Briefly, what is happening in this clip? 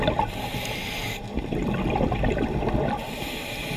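Scuba diver breathing underwater through a regulator.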